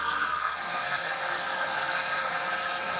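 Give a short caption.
HO scale model freight train rolling past on the layout, with the model diesel locomotives' engine sound running steadily over the rattle of cars on the track.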